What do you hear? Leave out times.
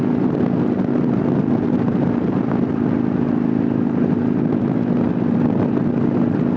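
Harley-Davidson motorcycle's V-twin engine running at a steady cruise, close up from the handlebars, over a constant rush of wind and road noise.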